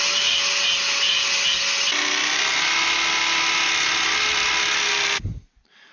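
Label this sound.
angle grinder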